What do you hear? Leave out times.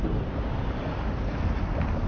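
City street traffic: a steady low rumble of passing vehicles that swells and fades as they go by.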